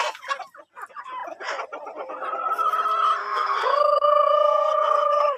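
Rhode Island Red chickens clucking, then a rooster crowing: one long held call from about three and a half seconds in, the loudest sound here.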